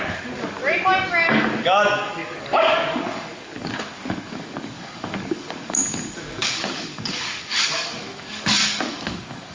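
Voices calling out in a large, echoing sports hall, then several scattered sharp knocks and one brief high ping in the second half.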